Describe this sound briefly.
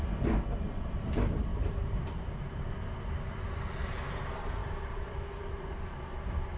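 Škoda Anitra 03T6 low-floor tram running along the track, heard from the driver's cab.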